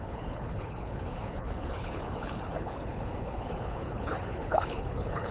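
A small fish being reeled in on a spinning rod, splashing at the water's surface a few times near the end, over a steady low rumble.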